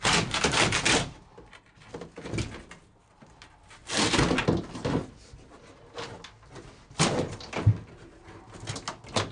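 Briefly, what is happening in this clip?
Interior wall liner being pried and torn off a fiberglass truck camper's walls: a run of knocks, thuds and scraping.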